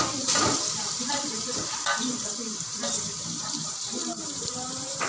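Marinated prawns sizzling as they are tipped from a steel bowl into hot oil in a pan, with a few sharp knocks and scrapes of a spoon against the metal bowl.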